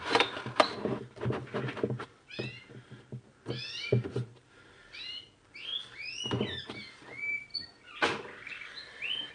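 Plastic float water container and humidity nozzle being handled and set into place inside a refrigerator cabinet: a series of light knocks and clicks. Repeated short, high chirping calls sound in the background.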